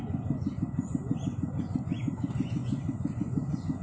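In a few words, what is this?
engine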